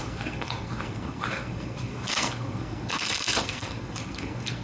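Brief rustling of snack packaging being handled, in two short bursts about two and three seconds in, the second the louder, over a faint steady room hum.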